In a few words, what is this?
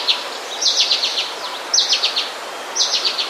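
animal call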